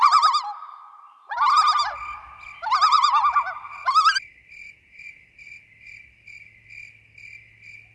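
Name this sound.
animal calls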